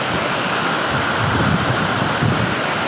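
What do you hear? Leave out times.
Steady, loud white-noise rush of Sekumpul Waterfall and the rapids of its stream tumbling over boulders.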